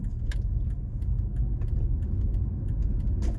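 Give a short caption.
Steady low rumble of a moving vehicle.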